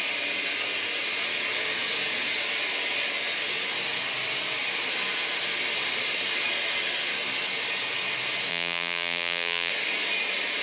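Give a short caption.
Counter-rotating brush (CRB) carpet-cleaning machine running steadily, its motor and brushes scrubbing pre-sprayed carpet as it is pushed back and forth.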